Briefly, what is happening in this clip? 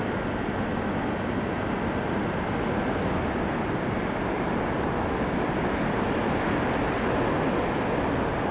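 An FPV model aircraft in flight, heard from on board: a steady rush of air over a propeller-driven motor's hum.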